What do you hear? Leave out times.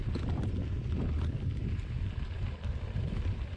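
Mountain bike rolling over a dirt singletrack: steady tyre rumble and rattling of the bike, with wind on the microphone.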